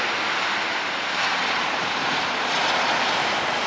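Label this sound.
jet airliner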